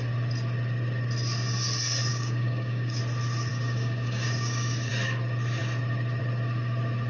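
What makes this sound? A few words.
bandsaw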